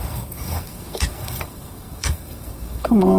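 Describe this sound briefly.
Rubber brayer rolling white acrylic paint across a gelli plate: a string of irregular sharp clicks and taps as the roller is run back and forth over the plate and lifted.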